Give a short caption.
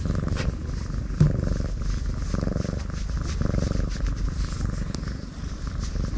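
Brown tabby-and-white cat purring loudly while its throat is scratched.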